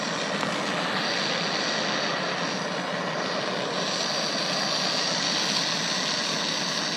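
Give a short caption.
MAPP gas torch burning with a steady rushing hiss, its flame held on a padlock to melt out its zinc insides.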